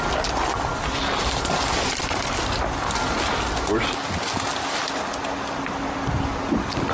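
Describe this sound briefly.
Crinkling and rustling of a large vinyl decal sheet and its transfer tape being peeled and pressed onto a trailer's side, with scattered small crackles.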